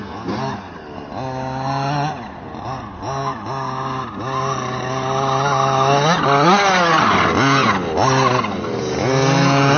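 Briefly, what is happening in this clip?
Small two-stroke petrol engines revving hard and dropping back again and again: the Redcat Rampage MT V3 1/5-scale RC monster truck's 30cc engine as it is driven and jumped, mixed with a two-stroke dirt bike revving.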